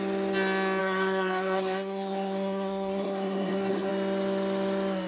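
A table-mounted router runs with a steady whine. About half a second in, its reverse glue joint bit cuts along a board's edge for about a second and a half, adding a louder rasping to the whine. Near the end the router's pitch starts to fall as it winds down.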